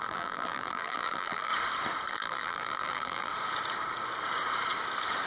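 Shallow river water lapping and gurgling over shoreline rocks, a steady wash of water, with a couple of short clicks about one and a half and two and a half seconds in.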